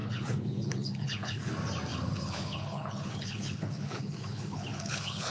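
Farmyard ambience: small birds chirping in many short high calls over a faint, steady low hum.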